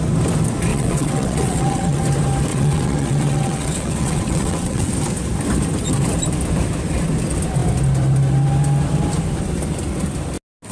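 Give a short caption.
Maruti Gypsy jeep driving over a rough, stony dirt track, heard from inside the cabin: a steady engine drone with the body clattering and rattling over the stones.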